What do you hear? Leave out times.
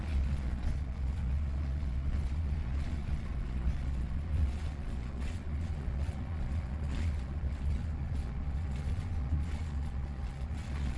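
Scania DC09 five-cylinder diesel of a Scania K320UA articulated city bus, heard on board while the bus is driven. It makes a steady low drone with faint whining tones that slowly rise and fall with speed, and occasional clicks and rattles.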